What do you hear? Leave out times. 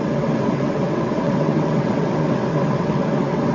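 Steady rush of airflow inside the cockpit of a Duo Discus two-seat glider on its landing approach.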